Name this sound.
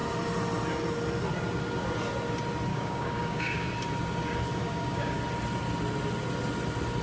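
machinery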